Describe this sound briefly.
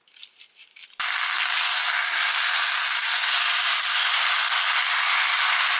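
Food frying in hot oil.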